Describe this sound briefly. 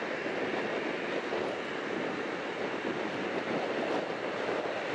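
Twin-turboprop airliner's engines running on the runway.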